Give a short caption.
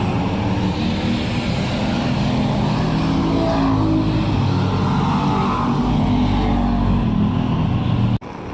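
Race car engines running loud on an asphalt oval, rising and falling in pitch as several cars lap past.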